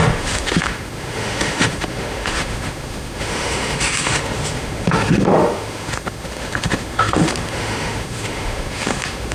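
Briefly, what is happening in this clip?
Thin wooden strips and small wood blocks being set down, slid and shuffled on a workbench: irregular light clacks and knocks of wood on wood.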